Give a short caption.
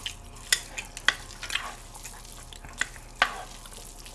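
Chopsticks tossing and stirring sauced cold bibimmyeon noodles in a bowl, with close-up eating sounds. Irregular sharp clicks and smacks come over a faint steady hiss.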